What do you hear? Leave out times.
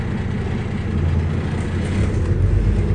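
Alexander Dennis Enviro400 MMC double-decker bus heard from inside the passenger saloon: the engine runs with a steady low hum.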